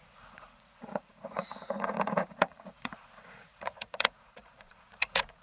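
Sharp metallic clicks and clacks from handling the Umarex Hammer .50 cal airgun at the bench, likely loading or working the action. A soft rustle of handling comes first, then about five crisp clicks over the last two and a half seconds, the loudest two close together about five seconds in.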